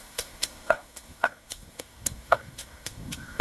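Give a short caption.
Wooden pestle pounding garlic cloves in a wooden mortar.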